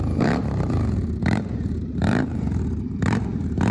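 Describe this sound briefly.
Indian Scout Bobber's V-twin running through a full aftermarket exhaust system, revved up and down again and again, with many sharp pops over its deep rumble.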